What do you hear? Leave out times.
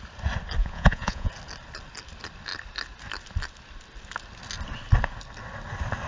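Handling noise as a caught fish is unhooked and laid in a plastic kayak among the tackle: irregular clicks, knocks and rubbing, with a few sharper knocks.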